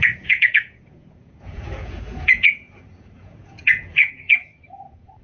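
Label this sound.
bulbul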